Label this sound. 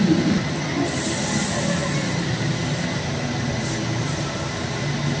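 grilling chicken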